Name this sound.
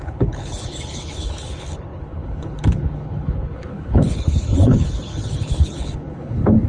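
fly reel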